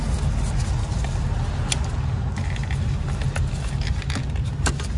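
Hands unplugging the plastic electrical connectors from an intake manifold runner control solenoid bracket: a few sharp clicks and handling noises over a steady low rumble.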